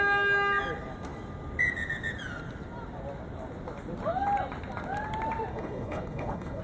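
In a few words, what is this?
hooter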